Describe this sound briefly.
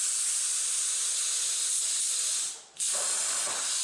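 Hypertherm Powermax65 plasma torch cutting 12-gauge mild steel on a CNC table.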